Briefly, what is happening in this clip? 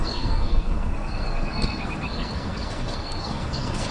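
Small birds chirping and calling repeatedly.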